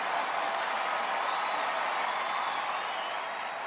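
Theatre audience applauding steadily after a comedy punchline, easing off slightly near the end.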